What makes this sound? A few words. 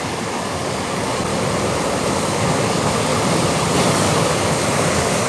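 ocean surf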